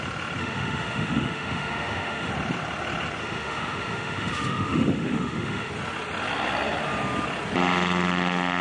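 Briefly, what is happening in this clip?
Light high-wing taildragger's piston engine and propeller droning through low passes.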